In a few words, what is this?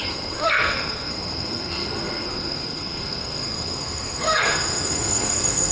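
parrot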